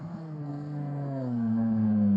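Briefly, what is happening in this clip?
Rally cars on a gravel stage, one after another, engines revving hard with the pitch rising and falling through gear changes as each brakes into the corner and accelerates away. Each car's sound breaks off abruptly before the next.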